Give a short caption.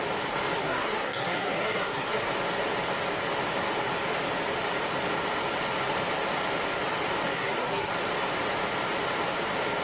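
Steady room noise: an even low hiss with a faint hum, broken only by a few tiny clicks.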